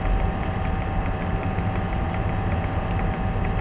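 Steady background hum and hiss of the recording setup, with a constant mid-pitched tone and a faint, even ticking about four times a second.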